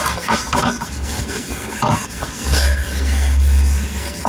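Whiteboard duster rubbing across the board in a series of short wiping strokes as the board is wiped clean.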